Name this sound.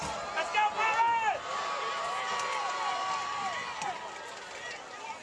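crowd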